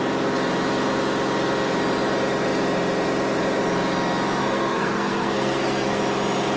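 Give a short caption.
Steady engine-room machinery drone: several running machines give a constant hum with a few steady whines over it, with no change or break.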